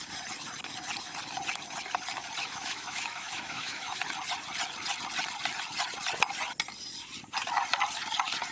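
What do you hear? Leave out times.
Metal spoon stirring powdered milk into hot water in a stainless steel pot. A few separate clinks and scrapes come first.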